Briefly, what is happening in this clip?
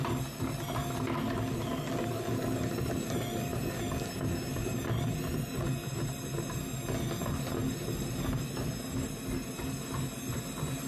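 Cast-iron meat grinder with its wheel spinning, crushing sticks of chalk: a steady mechanical running with a low rumble, broken by scattered sharp cracks and clicks as the sticks snap and grind.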